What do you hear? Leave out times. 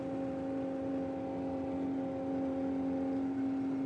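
Robinson R44 Astro helicopter heard from inside the cabin: a steady drone from its Lycoming six-cylinder piston engine, main gearbox and rotors during final approach and touchdown on a helipad.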